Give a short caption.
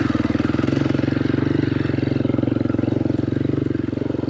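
Quad bike (ATV) engine running steadily on an off-road ride, its pitch wandering a little with the throttle.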